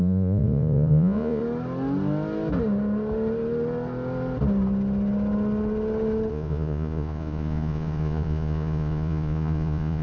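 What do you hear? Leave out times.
Porsche 911 (991.1 Carrera) 3.4-litre flat-six through a Soul Performance valved exhaust with the valves open, accelerating hard.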